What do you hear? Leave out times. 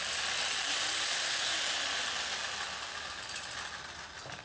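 Reciprocating saw running with an auger drill bit tied to its blade clamp with twine, a makeshift drill.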